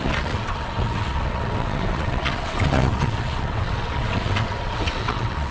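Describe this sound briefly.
Fishing boat's engine running steadily.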